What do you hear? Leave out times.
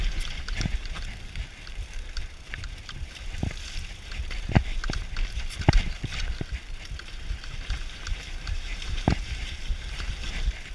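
Mountain bike descending a rough forest trail: a steady low rumble of tyres and wind on the bike-mounted camera's microphone.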